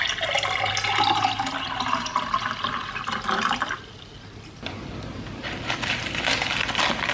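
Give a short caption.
A drinking glass set down on a stone countertop with one sharp knock.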